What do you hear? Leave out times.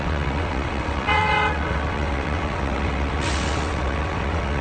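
Fire trucks' diesel engines running steadily.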